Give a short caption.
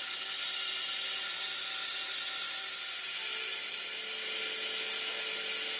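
Mazak Integrex i-100ST multi-tasking CNC lathe cutting a metal workpiece.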